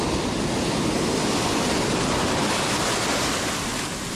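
Ocean surf breaking on the beach: a wave's wash swells to its loudest about two to three seconds in and then eases off, with wind rumbling on the microphone.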